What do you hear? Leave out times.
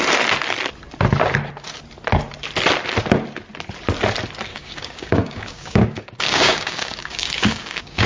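Plastic shopping bags rustling and crinkling as grocery items are unpacked and set down one after another on a hard tabletop, with many sharp knocks and the odd clink of a glass jar.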